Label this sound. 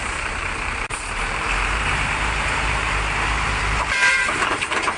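truck engine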